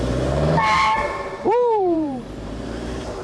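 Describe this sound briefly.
Toyota Fortuner's 2.5-litre 2KD turbodiesel, with a modified exhaust, revved by a throttle blip.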